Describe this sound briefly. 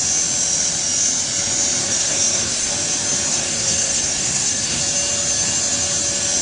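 CopterX 450 electric RC helicopter in flight: a steady high whine from its motor and drive gears over the rush of the spinning rotor blades.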